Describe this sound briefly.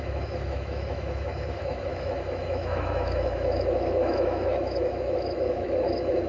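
Large-scale garden-railway model geared (Shay-type) steam locomotives running on track.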